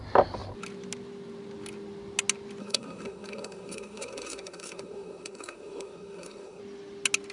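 Torque wrench tightening the front fork's axle clamp bolts to 23 newton metres: irregular sharp metallic clicks, over a faint steady hum.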